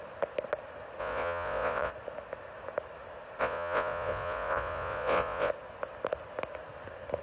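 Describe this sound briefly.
Steady hiss of floodwater flowing around a stranded car.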